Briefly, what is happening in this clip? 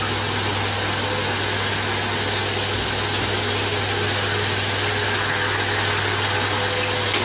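Terrarium misting system running: the micro-mist nozzles hiss steadily over the low, even hum of its pump.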